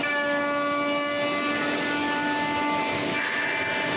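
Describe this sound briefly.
Five-axis CNC router spindle running and its cutter machining the edge of a curved wooden workpiece: a steady mechanical whine.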